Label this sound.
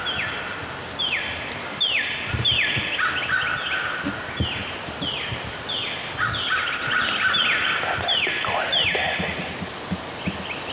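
turkey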